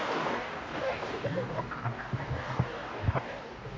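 Pebble-beach ambience: a wave washing up the shingle in a swelling hiss at the start, with indistinct voices and occasional small clicks.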